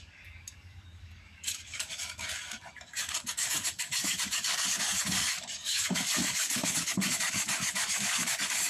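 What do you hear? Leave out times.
Wet sandpaper scrubbed over the hard plastic of an old monoblock chair, taking off its chalky, powdered top layer. It starts as scattered scuffs and knocks.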